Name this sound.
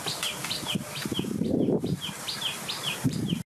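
rooster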